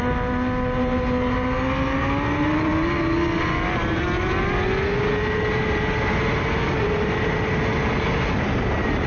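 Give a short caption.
Kawasaki ZX-10 inline-four sportbike engine at racing speed, its pitch climbing through the gears and dropping again under braking several times, over heavy wind rush.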